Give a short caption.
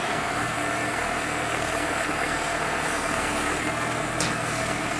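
Heavy diesel engine idling steadily.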